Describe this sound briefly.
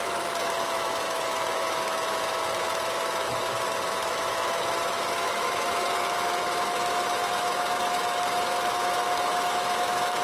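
Film projector running.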